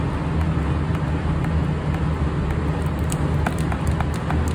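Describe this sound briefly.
A steady low hum.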